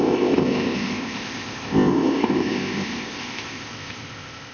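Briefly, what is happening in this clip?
Ford Raptor's 6.2-litre V8 revved repeatedly through its exhaust.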